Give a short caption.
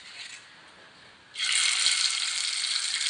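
Masala-coated egg rounds frying in hot oil in a non-stick pan, with a loud, steady sizzle.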